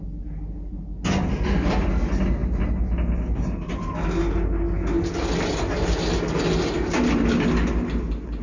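1980s Končar traction lift levelling at a floor, the car shaking as it levels, with a mechanical rumble and rattle that suddenly gets louder about a second in. Its automatic sliding doors then run open with a short motor whine.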